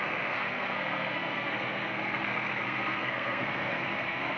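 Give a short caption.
1995 International 9400 truck's diesel engine idling steadily while its auger boom is raised, with a steady high whine running over the engine sound.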